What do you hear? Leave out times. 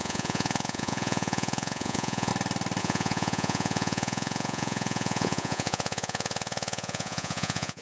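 Briggs & Stratton 16.5 HP I/C engine of an off-road Craftsman LT1000 lawn tractor running hard under load as the tractor drives through mud, its note rising and falling.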